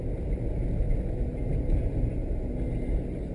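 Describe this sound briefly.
A car driving on a paved road, heard from inside its cabin: a steady low rumble of road and engine noise with small swells in level.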